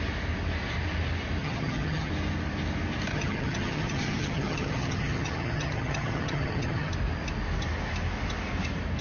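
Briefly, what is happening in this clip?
Cabin sound of a 2012 Dodge Grand Caravan minivan driving slowly at low engine speed: a steady low engine and road rumble.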